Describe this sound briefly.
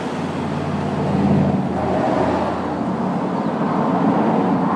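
Road traffic noise.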